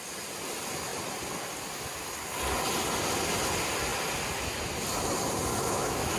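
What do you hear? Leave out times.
Ocean surf.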